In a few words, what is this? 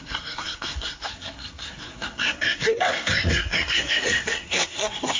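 laughter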